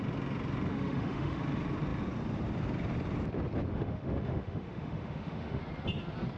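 Steady running noise of a moving road vehicle: engine and road rumble mixed with rushing air, with no distinct events.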